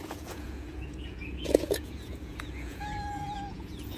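Street cats meowing as they come up to be fed: a short meow a little under two seconds in and a longer, even-pitched meow about three seconds in.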